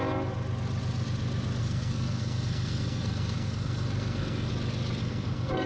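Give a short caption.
Norfolk Southern freight locomotives passing with the air horn sounding the grade-crossing signal: two long blasts, one short and one long. Under the horn is the steady low rumble of the diesel locomotives and rolling cars.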